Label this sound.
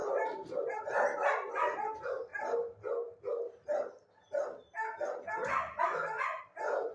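dog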